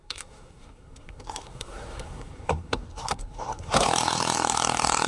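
A few clicks and knocks as a compact impact wrench is fitted onto the steering wheel's centre bolt. Then, about four seconds in, the impact wrench starts hammering continuously and loud, working the tight, thread-locked steering wheel bolt loose.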